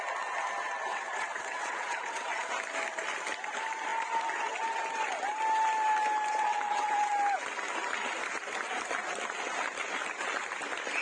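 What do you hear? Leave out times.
Audience applauding in a hall.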